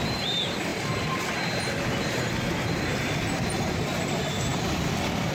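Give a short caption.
Busy road traffic: a steady rumble of cars, buses and motorbikes moving through a junction, with a few faint high tones over it.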